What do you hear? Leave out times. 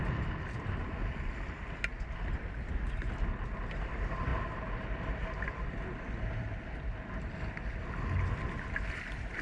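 Wind buffeting the microphone over water splashing and slapping against a kayak's hull as it moves through choppy water.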